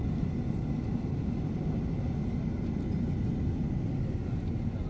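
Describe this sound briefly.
Passenger jet cabin noise: a steady low rush of engine and airflow with a faint high steady whine.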